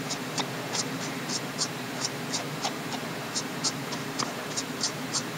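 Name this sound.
lip gloss tube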